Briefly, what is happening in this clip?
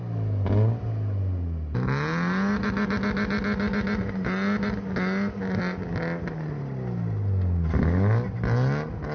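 BMW E36 coupe's engine revving hard over and over as the car is drifted.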